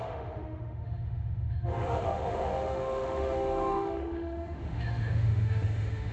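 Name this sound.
locomotive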